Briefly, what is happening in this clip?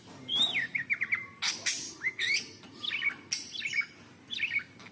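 A flock of small pet parrots chattering: a dense, continuous run of short, quick chirps and warbling calls from several birds calling over one another.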